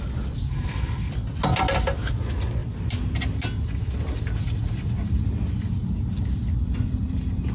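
Cast-iron brake caliper knocking down onto its bracket over new pads: one sharp metallic clank about one and a half seconds in with a brief ring, then two light metal clicks a second or so later. A steady low background hum lies under it.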